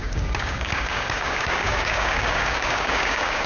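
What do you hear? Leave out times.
Studio audience applauding steadily, a dense patter of many hands clapping.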